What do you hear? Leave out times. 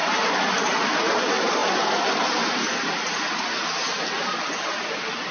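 Steady outdoor background noise with short, high chirps scattered through it, like small birds calling.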